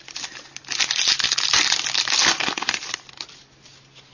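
Trading card pack wrapper being torn open and crinkled in the hands, a dense crackling spell starting about a second in and lasting about two seconds before it goes quiet.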